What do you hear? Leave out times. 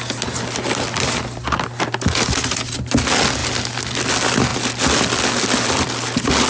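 Paper packing slip and plastic air-pillow packing crinkling and rustling as hands dig through a cardboard shipping box, with irregular sharp crackles.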